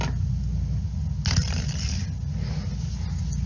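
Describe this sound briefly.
A small ball flicked across a tabletop.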